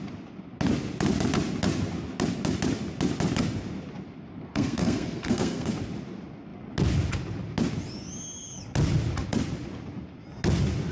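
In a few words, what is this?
fireworks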